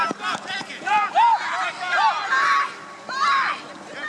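Several people shouting and yelling in high-pitched voices in short calls, with one call held briefly near the end.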